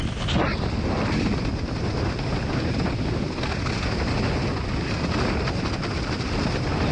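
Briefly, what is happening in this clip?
Wind buffeting the camera microphone over the rush of water under a windsurf board planing at about 50 km/h: a steady, heavy, low rumble.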